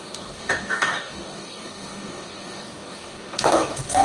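A metal ladle stirring chana dal in hot oil in a metal kadai: a brief clink about a second in, then from about three and a half seconds a run of loud scraping strokes against the pan, over faint sizzling of the frying dal.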